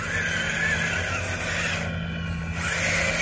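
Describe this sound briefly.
Electric motors and gearing of a radio-controlled model construction machine whining as it drives and works, the pitch rising and falling with speed.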